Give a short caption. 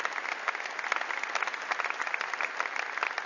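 Large audience applauding in a long, sustained ovation.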